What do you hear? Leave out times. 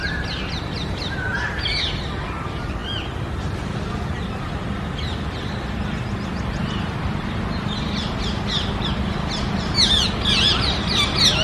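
Rose-ringed parakeet nestlings begging for food.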